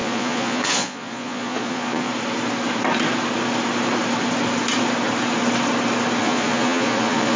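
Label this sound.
nail gun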